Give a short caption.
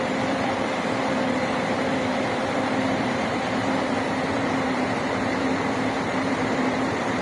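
Corn grain dryer running: its large axial fans and gas burner give a steady, loud rush of air with a constant low hum.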